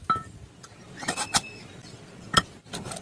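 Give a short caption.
An electric angle grinder with a thin cut-off disc cuts through a metal plate with a loud, steady, high screech.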